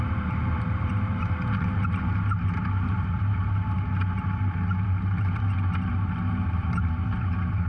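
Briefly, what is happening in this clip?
Off-road vehicle engine running at a steady speed while under way on a trail, with a constant low engine note throughout.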